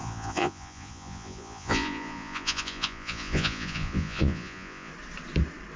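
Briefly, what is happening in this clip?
Handling noise from a plastic Quran reading pen and its charging cable on a rubber work mat: scattered small clicks, taps and knocks.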